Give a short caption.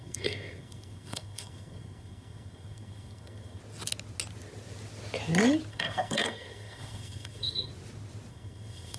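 Small scissors snipping yarn: scattered faint, sharp snips, some in quick pairs, as waste yarn is cut away from a machine-knit piece.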